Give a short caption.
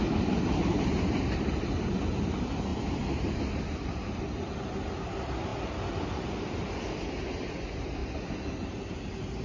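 A freight train of enclosed autorack cars rolling steadily past, its wheels running over the rails in a continuous rumble.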